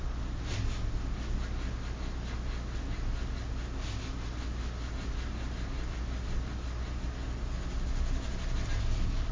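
A pen scratching on paper in short drawing strokes, with a fast run of quick strokes near the end.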